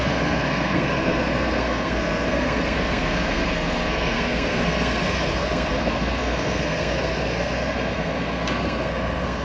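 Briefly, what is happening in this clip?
Airbus A320's twin jet engines running steadily, a continuous whine and rush that slowly gets quieter.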